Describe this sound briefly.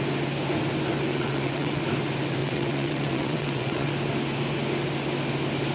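Steady, loud machine drone with a low hum that holds the same pitch throughout.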